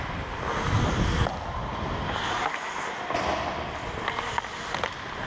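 Ice hockey skate blades scraping and carving on rink ice during play, with a few short sharp clacks in the second half.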